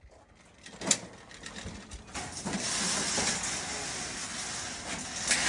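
Honda walk-behind mower being pushed up a steel mesh loading ramp onto a hitch-mounted cargo carrier: its wheels roll over the metal mesh with a steady scraping noise that grows louder as it climbs, after a sharp clank about half a second in.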